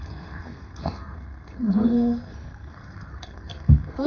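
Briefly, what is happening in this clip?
Metal spoons clinking and scraping on ceramic cake plates.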